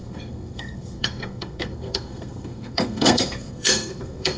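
Scattered light metallic clicks and taps of steel bolts and parts being handled as steering link mounting bolts are fitted through a riding mower's steering gear sector. A few louder clicks come between about three and four and a half seconds in, the loudest just before four seconds.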